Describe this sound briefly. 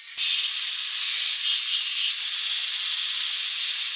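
Belt grinder with a 120-grit belt grinding a steel hammer face, heard as a steady high hiss.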